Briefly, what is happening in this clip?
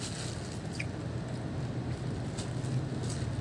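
Pomelo being handled and eaten: soft squishy crackles and a few light clicks as the juicy pulp is pulled apart.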